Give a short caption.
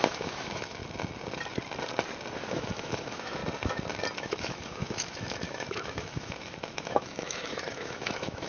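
Wood fire crackling and oil sizzling in a pan on a Firebox folding stove, a dense run of small pops and crackles.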